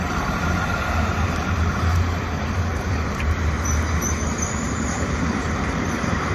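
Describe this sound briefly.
Dodge Ram 3500 dually pickup truck's engine running as it drives slowly around.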